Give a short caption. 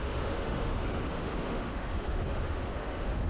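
Rough surf breaking and washing over rocks just below, a steady rushing noise, mixed with wind buffeting the microphone.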